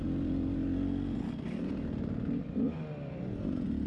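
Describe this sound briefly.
Dirt bike engine running hard while ridden, revving up and down as the throttle opens and closes, with short steady stretches between.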